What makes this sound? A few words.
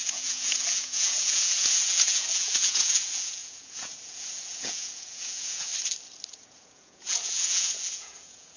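grass rustling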